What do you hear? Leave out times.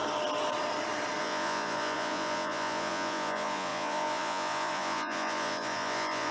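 Hoover Elite 350 upright vacuum cleaner running on carpet: its 5-amp motor and 7-blade fan give a steady whine with two held tones, and the dual-row brush roll beats the pile.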